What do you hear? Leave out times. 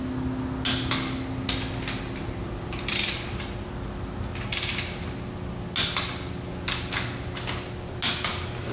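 Torque wrench ratcheting in short strokes at irregular intervals as the Polaris Sportsman 500 engine's bolts are tightened in a crossways pattern to 11 foot-pounds, the first stage of a torque-and-angle sequence.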